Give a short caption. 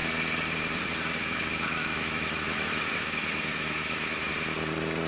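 2005 Honda CBR1000RR Fireblade's inline-four engine running at low road speed.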